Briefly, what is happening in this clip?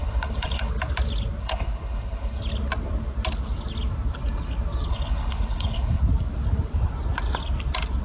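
Freshwater snail shells clicking sharply, one at a time, as they are picked up and dropped onto a pile and knocked together in the hand, over a steady low rumble and faint high chirps.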